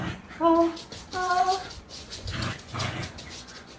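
Bichon frise giving two short, high whines while playing with a ball in its mouth, followed by a few soft thumps of bare footsteps and scampering on the floor.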